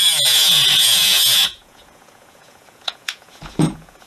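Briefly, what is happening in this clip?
Cordless Parkside mini angle grinder cutting into the copper casing of a 20 mm coolant thermo switch clamped in a vise. The motor whine sags and recovers in pitch as the disc bites.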